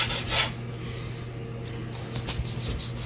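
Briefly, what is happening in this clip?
A Cutco kitchen knife sawing through a smoked bacon-wrapped sausage log on a cutting board: soft rasping strokes.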